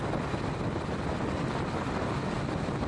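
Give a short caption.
Steady wind rush over the microphone of a Honda CTX700N motorcycle cruising at highway speed.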